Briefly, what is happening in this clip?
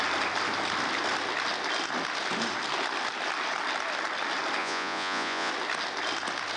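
Audience applause: a dense crowd of many hands clapping.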